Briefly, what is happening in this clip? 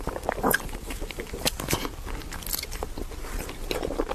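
Close-miked eating sounds.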